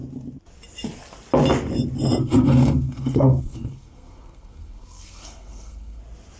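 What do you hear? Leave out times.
Steel rods, pipe and bar being handled and fitted together on a workbench: scattered metal clinks and knocks with some scraping and rubbing, in irregular bursts with short pauses between.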